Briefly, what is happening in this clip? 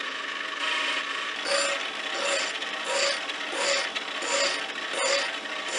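Mini lathe running, its spindle turning a metal part while it is finished with an abrasive pad.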